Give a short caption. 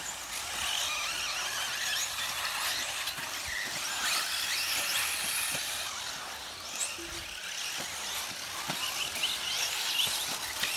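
Electric off-road RC buggies racing, their motors whining high and sliding up and down in pitch with the throttle, with a few sharp clacks.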